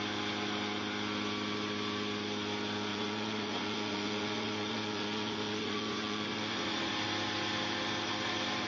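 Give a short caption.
Challenger II light-sport aircraft's engine and pusher propeller running steadily in cruise flight, a constant drone with no change in pitch, heard from inside the cockpit with wind rush.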